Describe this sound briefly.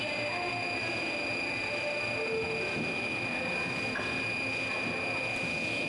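Machinery for making 5-litre containers running with a steady high whine.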